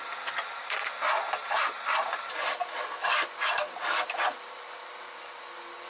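A wooden drawer sliding on metal drawer slides: a quick series of rubbing, scraping strokes that stops about four and a half seconds in.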